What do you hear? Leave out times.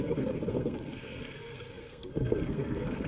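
Scuba diver breathing through a regulator underwater.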